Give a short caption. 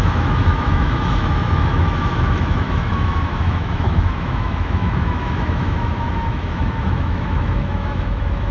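Steady road noise from a car driving at highway speed.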